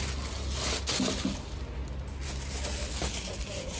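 Thin plastic takeaway bags rustling and crinkling as they are handled, with one sharp, louder crinkle about a second in.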